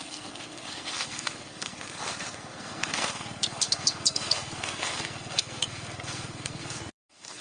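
A small engine running steadily at a low, evenly pulsing hum, with a quick run of sharp clicks about three and a half seconds in. The sound drops out briefly near the end.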